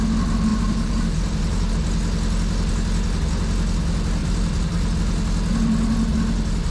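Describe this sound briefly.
Mk1 Ford Fiesta's turbocharged Zetec engine idling steadily through its newly made full exhaust system.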